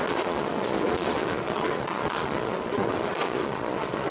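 Inflated latex balloons squeaking and rubbing against each other as a balloon cluster is pressed and twisted into place in an arrangement, about ten sharp squeaks and rubs in quick succession.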